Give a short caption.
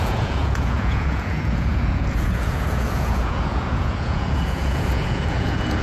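Wind on the microphone: a steady low rumble.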